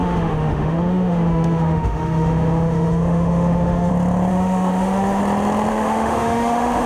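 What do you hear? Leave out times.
Ford Focus RS Mk2's turbocharged 2.5-litre five-cylinder engine, Mountune-tuned to 420 bhp with a full Milltek exhaust, heard from inside the car while it is driven hard on track. The engine note climbs under acceleration and breaks off sharply several times at gear changes. Under braking the pitch falls, with a couple of quick blips on downshifts.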